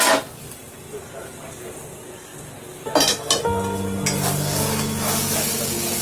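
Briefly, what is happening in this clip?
Flat metal spatula scraping and knocking against a metal kadai while stirring poppy seed paste into frying ridge gourd, with a light sizzle under it. There are scattered knocks.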